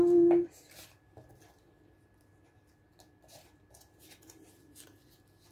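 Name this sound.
paper handling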